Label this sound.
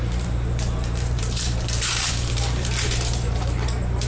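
card pack wrapper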